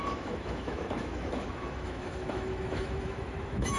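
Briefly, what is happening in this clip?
Diesel shunting locomotive of the Keiyo Rinkai Railway (KD603) passing close while shunting, its engine running with a low rumble.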